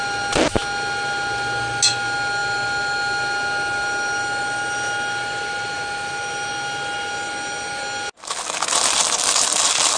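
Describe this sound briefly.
Steady high-pitched electrical whine from an inverter welding machine, with two sharp clicks.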